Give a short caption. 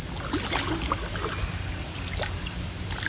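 Small fishing boat's motor running low and steady while the boat creeps along a mangrove river, with a steady high insect drone from the mangroves. A few light knocks are scattered through it.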